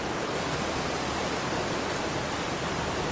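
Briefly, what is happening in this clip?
Spring water rushing through a rocky stone channel and tumbling over small cascades.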